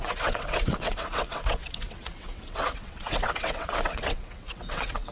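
A wooden stick jabbed repeatedly down into a hollow in a tree branch, scraping and knocking against the wood in short, irregular strokes, the way a chimpanzee probes a cavity with a hunting spear.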